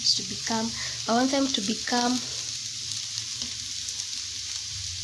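Boiled potato pieces frying in butter in a pan, with a steady sizzle.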